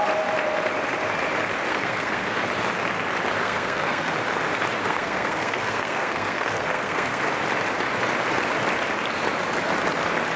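Small audience applauding steadily.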